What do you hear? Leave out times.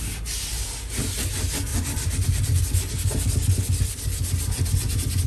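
A knitted scrubbing cloth rubbed hard back and forth over a pantry shelf and the wall beside it, to scrub off stains, with now and then a light knock.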